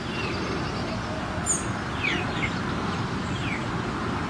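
Outdoor ambience: a faint, steady low rumble with scattered short, falling chirps from small wild birds, a small cluster about two seconds in and a single chirp near the end.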